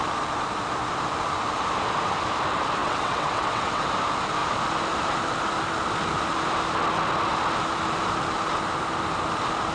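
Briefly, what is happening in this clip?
Steady static hiss with a faint low hum on the recorded audio of the analog FPV video downlink from a SkyHunter plane, continuous throughout.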